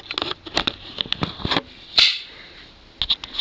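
Handling noise from a camera being picked up and carried: a run of light clicks and rustles, with one louder knock about halfway through.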